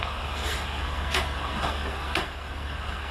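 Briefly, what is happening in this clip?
A handful of sharp plastic clicks and knocks as a refrigerator's mains plug is pushed into a power strip and the supply switched on.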